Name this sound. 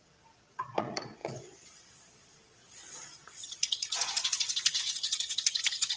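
test tube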